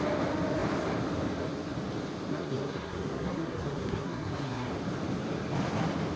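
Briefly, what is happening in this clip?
Moscow metro train accelerating away from a station, heard from inside the car.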